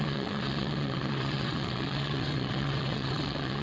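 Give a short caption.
AgustaWestland AW109 twin-turbine helicopter running on the ground with its main rotor turning: loud, steady turbine and rotor noise that neither rises nor falls.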